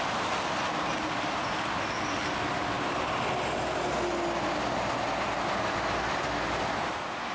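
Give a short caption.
Road traffic passing on a dual carriageway: lorries and cars going by with tyre noise and a low diesel engine drone.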